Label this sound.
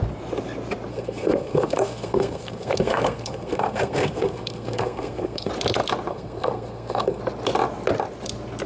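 ratchet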